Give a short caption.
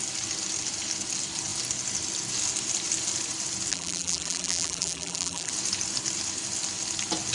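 Masala-stuffed green chillies sizzling steadily in shallow oil in a frying pan over a medium-low gas flame. A few clicks of the turning utensil against the pan come through.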